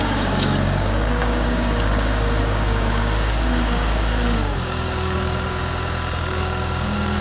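Cat 297C compact track loader's diesel engine running steadily, then its revs dropping to a lower idle about four and a half seconds in.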